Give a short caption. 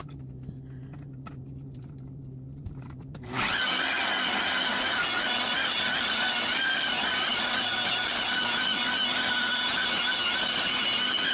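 Electric rotary polisher running steadily with a whine as its foam pad buffs sanded plexiglass to a clear finish.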